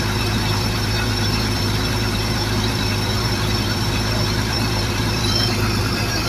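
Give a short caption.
Diesel engine of a 1993 John Deere 750B crawler dozer running at a steady speed while its hydrostatic drive pressures are held for a gauge reading.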